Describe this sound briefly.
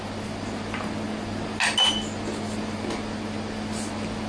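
Xiangqi pieces clacked down on a wooden board as moves are made.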